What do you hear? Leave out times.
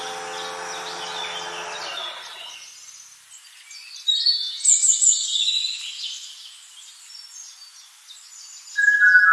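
Birds chirping and singing, short high calls coming in clusters.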